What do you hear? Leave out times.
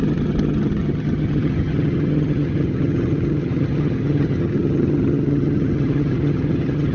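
Triumph Scrambler 900's parallel-twin engine running under way, heard from the rider's seat, its note shifting with the throttle several times.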